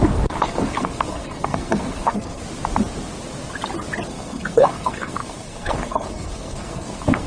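Small splashes, drips and gurgles of water at the boat's side as a perch is held at the surface and released, with one sharper splash about four and a half seconds in.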